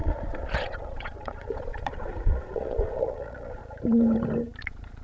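Muffled underwater sound from a swimmer close by: gurgling bubbles and a few sharp clicks, then a short underwater vocal sound about four seconds in.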